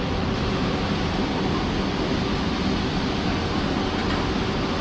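Automatic karipap (curry puff) making machine running steadily, a continuous mechanical hum from its motor-driven rollers and forming wheels.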